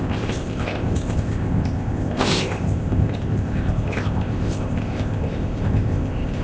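Fingers squishing and mixing rice with vegetable curry on a banana leaf: a run of soft wet clicks and squelches, with one louder one about two seconds in.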